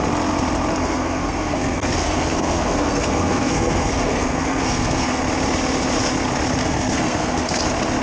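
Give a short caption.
Beta 300 RR two-stroke enduro motorcycle engine, heard from the rider's helmet.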